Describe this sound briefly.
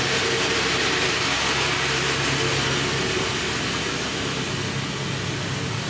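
Steady city background noise: an even low hum of distant traffic with a broad hiss and no distinct events.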